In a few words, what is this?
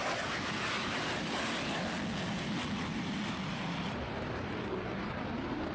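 jet engine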